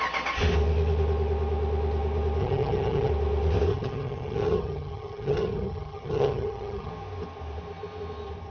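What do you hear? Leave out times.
Pickup truck engines heard from the exhaust at ground level, one truck after the other. The first is blipped in a run of quick revs.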